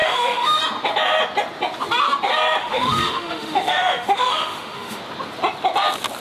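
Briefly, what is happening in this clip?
Roosters crowing several times in long, drawn-out calls, with hens clucking in between.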